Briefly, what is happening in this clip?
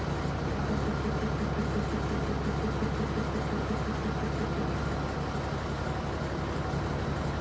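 A diesel locomotive's engine idling steadily, heard from inside its cab as an even low hum.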